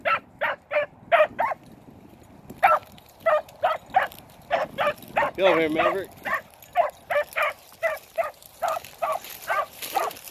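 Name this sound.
dog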